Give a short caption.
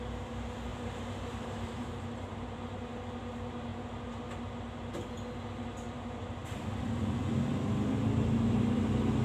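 City bus heard from inside the passenger cabin: the engine idles with a steady hum while stopped.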